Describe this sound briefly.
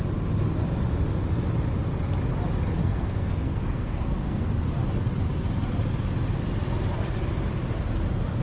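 Steady vehicle and road-traffic noise heard while riding along city streets, a constant low rumble with no let-up.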